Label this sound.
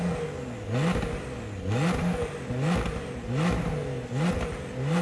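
car exhaust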